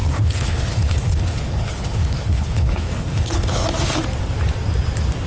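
Rustling of grass and leaves and light footsteps through undergrowth, with scattered small clicks over a constant low rumble.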